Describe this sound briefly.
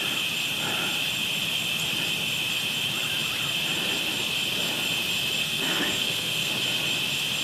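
A steady, high-pitched chorus of night-calling insects such as crickets, trilling without a break.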